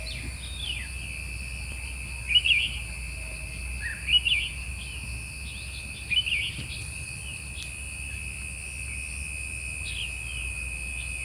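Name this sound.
insects and birds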